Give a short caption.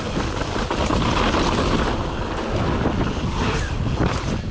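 YT Jeffsy full-suspension mountain bike descending a rocky dirt trail: a steady rumble of tyres over dirt and rock, with the bike rattling over the bumps and wind buffeting the microphone.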